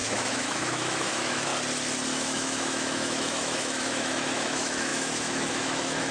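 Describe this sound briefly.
ATV engine running while being ridden, its revs dipping and climbing again a few times, over a steady rushing noise.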